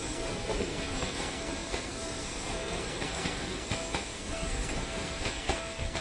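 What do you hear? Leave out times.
Tokyo Metro 7000 series electric train pulling out of the station and running past, its wheels clattering over rail joints, with a steady hum from the train.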